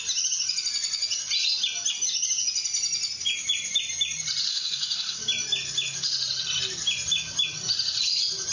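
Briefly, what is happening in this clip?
Long-tailed shrike (Madura cendet) singing continuously: a fast, varied run of high whistled and chattering phrases, broken by bursts of rapid, evenly repeated rattling notes likened to a sewing machine.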